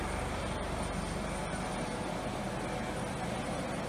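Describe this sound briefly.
Coast Guard MH-65 Dolphin helicopter running on the ramp, its turbines and rotor making a loud, steady noise with a faint high whine held through it.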